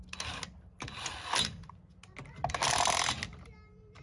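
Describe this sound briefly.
Cordless impact wrench hammering on a van's steel-wheel lug nuts to loosen them: several separate bursts of rattling.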